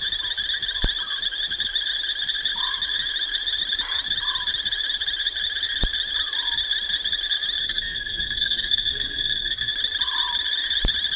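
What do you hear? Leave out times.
Night-time chorus of calling frogs and insects: a steady, unbroken shrill trill at two high pitches.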